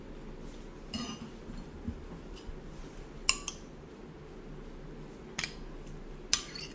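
Metal spoon clinking and scraping against a china teacup, a few sharp clinks with short rings, loudest about three and a half and six and a half seconds in.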